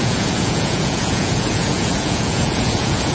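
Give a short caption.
Mountain stream rushing over rocks and small cascades.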